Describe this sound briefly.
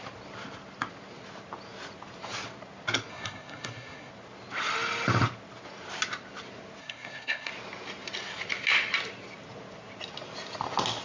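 Small plastic clicks, ticks and rustles from hands taking the cooling fan out of a Bambu Lab P1S printhead's plastic front cover.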